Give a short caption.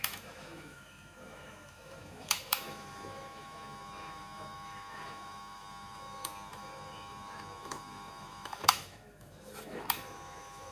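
A transformer soldering gun buzzing steadily while its tip heats on a circuit board's solder joints.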